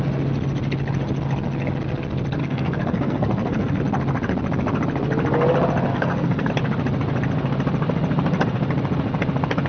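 Steady low drone of a helicopter overhead, with a Can-Am Maverick X3 race UTV's engine rising in pitch and getting louder about five and a half seconds in, followed by scattered sharp ticks.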